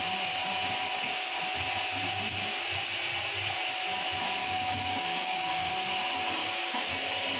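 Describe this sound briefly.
Electric half-bag tilt concrete mixer running, its motor and drive giving a steady mechanical whirr with a constant whine.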